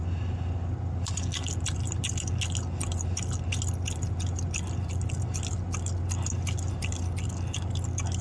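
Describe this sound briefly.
Gum chewing close to the microphone.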